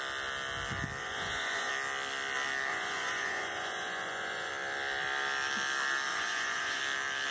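Andis electric dog-grooming clippers with a number 10 blade running at a steady buzz while trimming the short hair on a miniature schnauzer's ear leathers.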